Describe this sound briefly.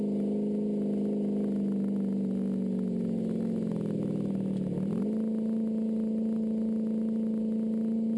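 Vehicle engine heard from inside the cab, run hard at high, fairly steady revs during a competition run.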